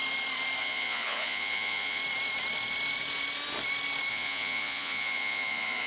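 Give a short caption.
Cordless drill with a step drill bit boring into a bamboo pole.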